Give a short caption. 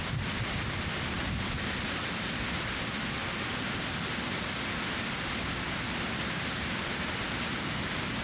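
Steady rushing of river water.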